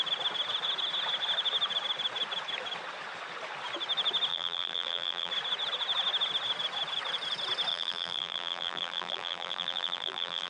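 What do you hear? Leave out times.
Cricket chirping in a fast, continuous pulsing trill that breaks off briefly a few times, over a steady rush of flowing water from the turning water wheel and stream.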